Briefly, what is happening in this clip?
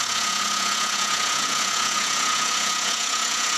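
Homemade mini scroll saw driven by a small 12-volt DC motor, running steadily with a high whine while its blade saws through a thick wooden board.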